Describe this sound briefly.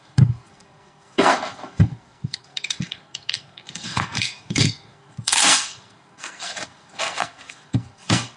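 Cardboard trading-card boxes and packs being handled: irregular knocks and taps as boxes are moved and set down, and crackling as plastic wrapping is torn off.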